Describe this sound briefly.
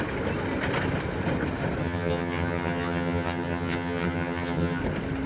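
Doosan crawler excavator's diesel engine running steadily while its bucket tips a load of soil and stones into a dump truck bed. The falling dirt patters and clatters.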